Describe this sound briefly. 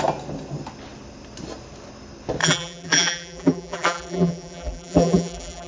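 Ceramic dishes being picked up and set down on a wooden counter.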